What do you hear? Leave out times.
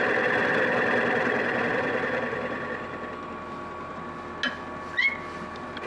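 A woodworking power tool cutting or sanding wood: a fast, even rattle over a steady motor hum.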